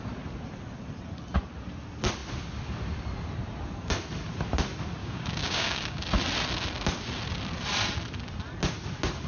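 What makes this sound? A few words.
fireworks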